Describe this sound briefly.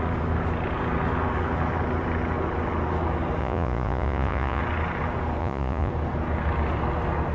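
City street traffic.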